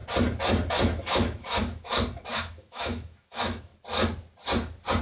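Kitchen knife chopping a red onion on a wooden cutting board: an even run of cuts, about two to three a second.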